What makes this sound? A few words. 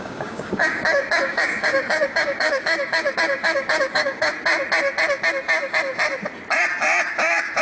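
duck call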